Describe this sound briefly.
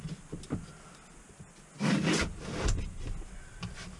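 A wooden slatted pull-out bed extension being handled and pushed back into its frame.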